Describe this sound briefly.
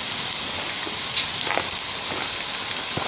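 T-bone steak and corn on the cob sizzling on a grill grate.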